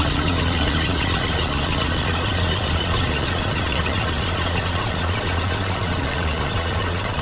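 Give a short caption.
Freshly rebuilt Mercruiser 350 (5.7 L small-block V8) marine engine idling steadily on its first run after the rebuild, exhausting through the Alpha One stern drive.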